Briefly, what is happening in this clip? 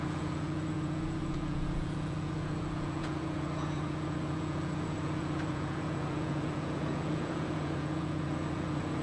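An engine running steadily with an even, low hum.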